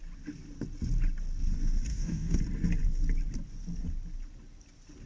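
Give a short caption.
Water rushing and splashing against the hull of a Laser sailing dinghy under way in choppy water, over a low rumble.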